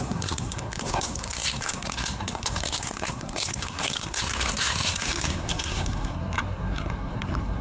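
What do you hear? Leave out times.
Fingers handling and prying at a small cardboard model-car box to open it.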